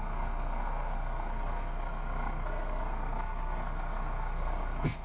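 A steady, unchanging engine-like hum with hiss, and a single sharp click about five seconds in.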